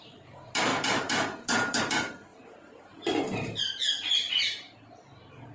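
A metal spoon knocked about six times against the rim of a steel cooking pot, then a glass lid set down on the pot with a clatter, squeaking briefly against the rim as it is settled.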